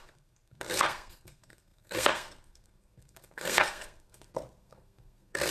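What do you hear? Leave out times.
Chef's knife slicing an onion half into rough strips on a plastic cutting board, each stroke a crisp cut ending in a knock on the board.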